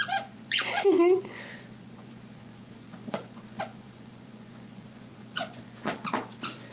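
A small dog playing on a bed, with a run of quick knocks and rustling of the bedding in the last few seconds. A person laughs about a second in.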